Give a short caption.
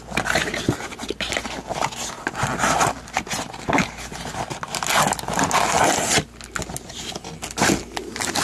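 A cardboard trading-card blaster box is torn open by hand, and foil card-pack wrappers are crinkled and ripped open, with sharp crackling rustles.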